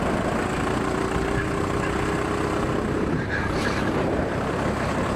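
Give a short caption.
Onboard sound of a drift vehicle's engine running hard around a track, its pitch rising and falling with the throttle.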